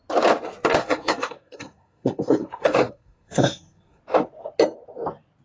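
Metal hand tools (screwdrivers, pliers, spanner) clattering against the steel body of a gas stove as they are picked up and set down: a string of sharp knocks and clinks, one of them, a little past the middle, with a brief metallic ring.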